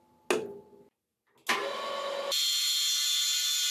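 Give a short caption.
Metal lathe: a string of light metallic clicks and knocks as the cutting tool is set and the tool post is clamped.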